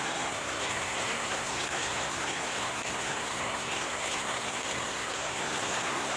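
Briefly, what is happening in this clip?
Steady rain falling: an even hiss with many fine drop ticks scattered through it, holding the same throughout.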